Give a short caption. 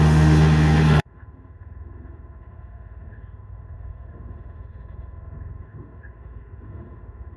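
Mahindra tractor's diesel engine running steadily while puddling a flooded paddy field.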